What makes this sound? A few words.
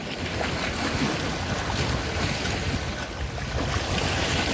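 ocean waves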